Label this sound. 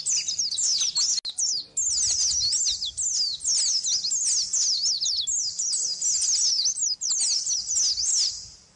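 white-eye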